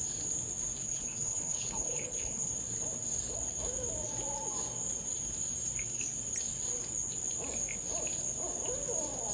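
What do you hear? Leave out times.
Night insects chirring in one steady, unbroken high-pitched drone.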